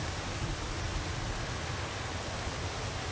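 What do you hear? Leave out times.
Heavy rain and strong gusting wind lashing coconut palms: a loud, steady rushing noise, with a faint howl that rises and falls in pitch.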